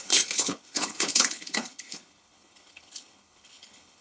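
Diecast metal toy cars clinking and clattering against each other as a hand rummages through a plastic box of them: a run of clinks over the first two seconds, then one more click about three seconds in.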